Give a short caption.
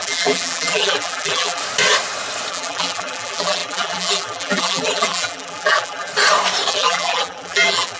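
A metal spatula scraping and clacking against a cast-iron skillet as crushed tomatoes are stirred into sautéed mushrooms, over a steady sizzle from the hot pan.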